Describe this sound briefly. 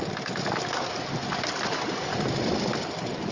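Wind on the microphone and water slapping against a small open boat, with scattered light clicks and knocks.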